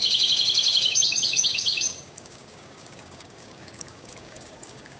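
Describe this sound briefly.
European goldfinch singing.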